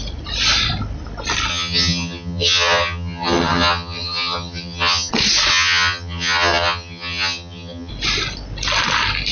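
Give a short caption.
Hands squeezing and crumbling reformed gym chalk and letting the powder sift through the fingers.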